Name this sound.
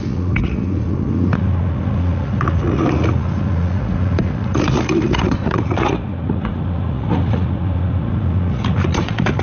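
refrigerator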